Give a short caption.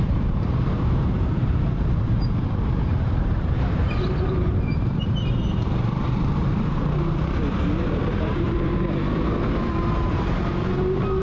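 Motorbike engine running on the move under a strong low rumble of wind and road noise.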